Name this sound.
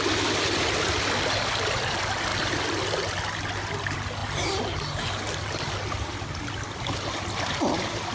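pool splashing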